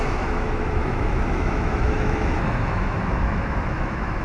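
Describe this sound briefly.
Outdoor street traffic noise with wind buffeting the microphone.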